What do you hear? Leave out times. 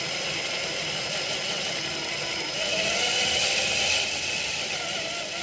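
Traxxas TRX-4 RC crawler driving over grass, picked up by a camera mounted on the truck: a steady noisy drivetrain sound with an electric motor whine that rises and falls with the throttle.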